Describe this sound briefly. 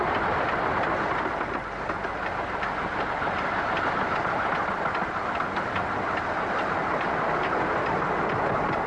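RH&DR No.5 Hercules, a 15-inch gauge 4-8-2 steam locomotive, running along the line.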